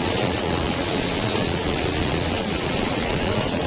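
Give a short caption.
Ceiling-tile roller coating line running: a steady, even rushing noise of the production machinery.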